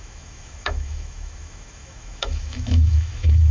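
Wooden kayak frame being handled while a stringer is lashed to a frame with cord: scattered light clicks and knocks, with low thumps, the loudest about three seconds in.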